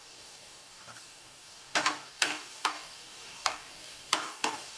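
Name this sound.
frying pan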